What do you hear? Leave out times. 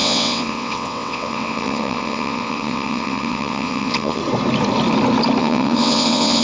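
Underwater sound of scuba breathing through a regulator: a steady low rumble of exhaled bubbles that swells and fades, with three short hissing inhalations through the demand valve.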